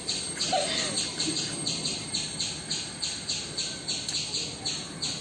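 Steady, rhythmic high-pitched chirping outdoors, about four chirps a second.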